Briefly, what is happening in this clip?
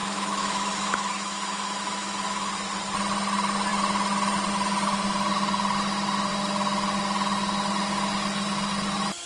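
Metal lathe running with a steady hum, spinning a steel tube shaft.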